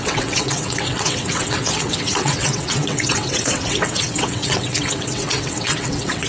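Thick palm jaggery halwa being stirred with a spatula in a nonstick pan: faint wet squelching with many small irregular clicks and pops. The halwa is cooked down to the stage where the absorbed ghee starts to separate out.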